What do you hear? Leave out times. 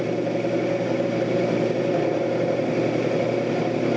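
12-inch Craftsman (Atlas) metal lathe running steadily while a parting-off tool in a quick-change tool post cuts into a spinning metal workpiece. It is a steady machine drone with a higher steady whine over it, unchanging throughout. The cut is going through, though not cleanly: the tool is not making nice chips.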